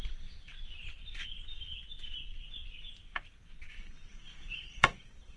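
Outdoor mangrove ambience: birds chirping steadily and busily over a low rumble, with a few scattered sharp clicks, one loud knock-like click about four and a half seconds in.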